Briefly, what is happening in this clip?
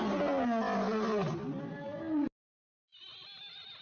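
A run of separate animal calls cut one after another with brief silences between them.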